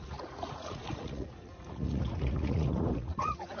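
Wind buffeting the microphone out on open water, a low rumble that swells into a strong gust about two seconds in.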